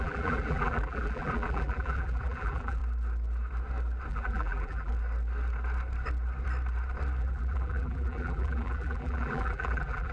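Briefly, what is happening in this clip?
All-terrain vehicle's engine running steadily while riding along a dirt trail, with a heavy low rumble. The engine note eases off briefly a few times as the throttle is let off.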